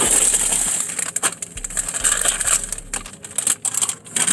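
Paper food wrapper being handled and crumpled close to the microphone, a dense irregular crinkling and crackling.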